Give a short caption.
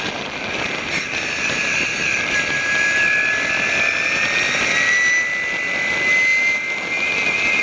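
Maserati Barchetta's twin-turbo V6 race engine at full lap pace, heard from on board: its pitch climbs steadily through each gear and drops back at the shifts and braking, again and again, over a constant rush of wind and road noise.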